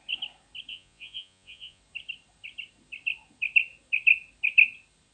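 Female common quail calling: a run of about eleven short, high double notes, about two a second, growing louder toward the end before stopping.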